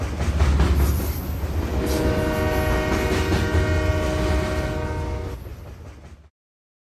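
A train rumbling past with its horn sounding a chord of several tones from about one and a half seconds in, the whole sound fading out about six seconds in.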